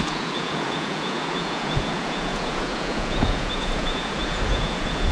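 Steady rushing of a flowing river, with a faint, high pulsing chirp over it and wind buffeting the microphone near the end.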